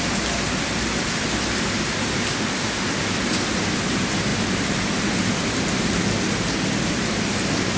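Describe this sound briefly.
Steady heavy rain falling, an even hiss with faint drop ticks and a low rumble underneath.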